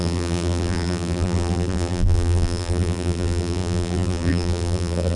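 Honey bees humming steadily around an open hive, with a single low thump about two seconds in.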